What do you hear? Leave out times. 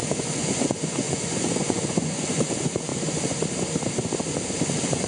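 Strong storm wind buffeting the microphone in a dense, crackling rush.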